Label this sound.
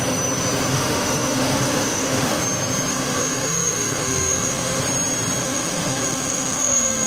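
jet engine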